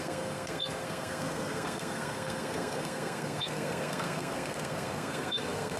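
G-scale model train with F3 diesel locomotives running slowly along the track: a steady, fairly quiet running noise from motors and wheels, broken by a few short high chirps.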